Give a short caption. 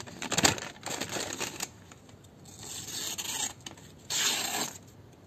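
Thin paper till receipt rustling and tearing as a grafting knife's blade is pushed and dragged through it in a series of irregular strokes.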